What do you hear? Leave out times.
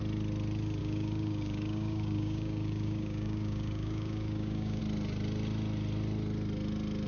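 Repowered Tecumseh LV195EA 6.5 hp four-stroke engine on a 1994 Lawn-Boy 10310 push mower, running steadily while mowing, with only slight wavers in pitch.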